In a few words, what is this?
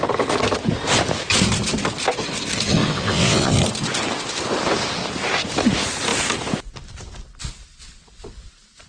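ladder climbing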